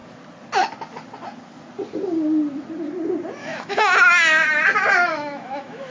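A small child laughing in a long, wavering, high-pitched run about three and a half seconds in, after a short squeal about half a second in and some lower babbling.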